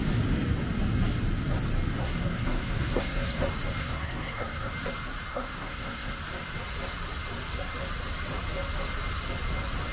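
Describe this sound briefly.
Steam-hauled train passing slowly: a steady rumble of wheels on the rails, with scattered clicks.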